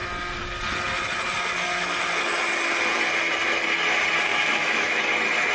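Electric angle grinder mounted in a homemade jig, running steadily as its disc grinds the rough top surface of a cast-iron part flat. The motor's steady tone runs under a continuous hiss of abrasive grinding.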